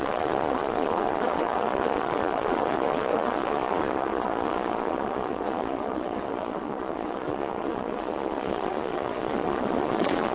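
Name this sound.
car road noise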